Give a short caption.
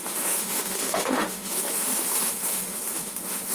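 Thin plastic packaging being handled and pulled open, crinkling and rustling in irregular bursts.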